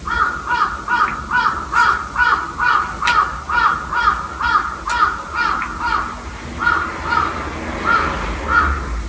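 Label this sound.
bird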